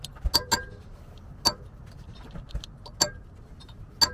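Light, separate taps of a ball-peen hammer on a small cold chisel wedged under the steel dust cover of a front wheel hub, each a sharp metallic click with a brief ring, irregularly spaced. This is the chisel being driven a little at a time around the cover's edge to open a gap for prying it off.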